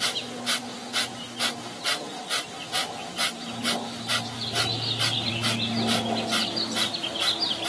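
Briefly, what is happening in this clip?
Kapalabhati (skull-shining) yoga breath.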